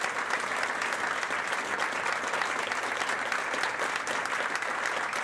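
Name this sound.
applause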